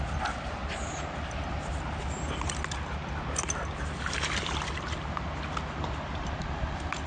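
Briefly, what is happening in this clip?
Steady outdoor ambience with faint trickling from a shallow river.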